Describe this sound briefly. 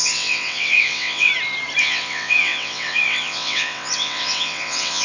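A chorus of birds calling and singing: many overlapping short chirps and whistles with repeated rapid trills, over a faint steady tone.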